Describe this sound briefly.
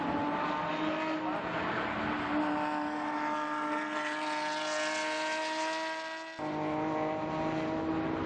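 Race car engines at speed as several cars run past on the circuit, the pitch of their engine notes slowly rising and falling.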